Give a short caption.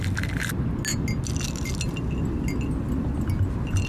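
Sparse light clinks and short chime-like rings of glass over a faint low hum.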